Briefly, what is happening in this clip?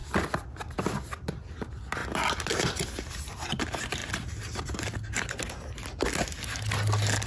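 Cardboard box and paper packaging being handled and opened by hand.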